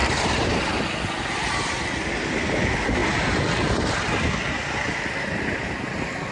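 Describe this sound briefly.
Road traffic passing on a bridge, mixed with wind buffeting the microphone: an uneven rumble with occasional knocks.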